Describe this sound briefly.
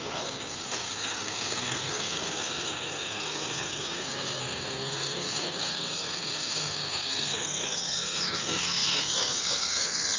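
Oxy-fuel gas cutting torch hissing as it cuts through steel.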